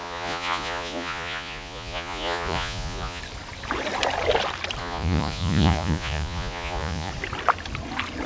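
Wooden paddle strokes dipping and pulling through lake water from a Mad River Reflection Canadian canoe, with water gurgling and lapping along the hull. Wind buffets the microphone with low rumbles now and then.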